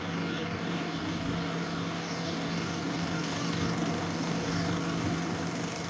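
A steady low machine hum with an even hiss over it, fading slowly near the end.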